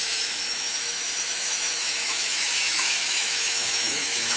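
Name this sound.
grinder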